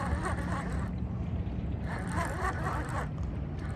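Steady low rumble of wind and a flowing river current on the microphone, with bursts of faint wavering chatter above it.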